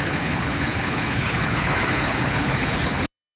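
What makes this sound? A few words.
traffic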